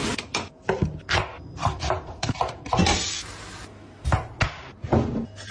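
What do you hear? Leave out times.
A quick run of kitchen food-prep sounds: a knife chopping through food onto a wooden cutting board, and containers and utensils knocking and clattering, with stretches of hiss. It starts after a short silence.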